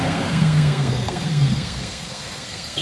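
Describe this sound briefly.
Bentley Continental GT accelerating past.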